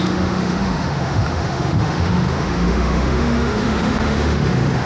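Steady low rumble and hum of background noise, with a few faint clicks.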